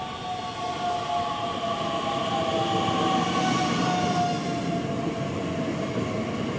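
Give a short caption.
Bombardier Talent 2 electric multiple unit (DB class 1442) pulling in and braking to a stop: several whining drive tones slide down in pitch as it slows, growing louder as it comes alongside.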